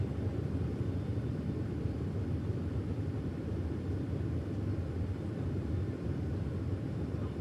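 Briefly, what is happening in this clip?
Boeing 737-700 heard from inside the cabin during its takeoff roll: the CFM56-7B turbofans at takeoff power make a loud, steady deep rumble through the fuselage.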